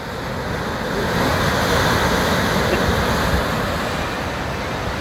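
Sea surf breaking and washing against the rocks at the foot of a sea cliff, swelling to its loudest about one and a half seconds in and then slowly easing, with wind rumbling on the microphone.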